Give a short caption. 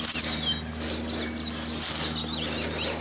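Birds chirping over a steady low hum, with footsteps crunching through grass and dry leaves.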